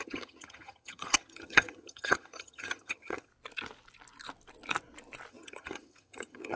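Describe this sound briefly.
Close-miked chewing of abalone, mostly raw sliced abalone: a continuous, uneven run of sharp crunches and wet mouth clicks.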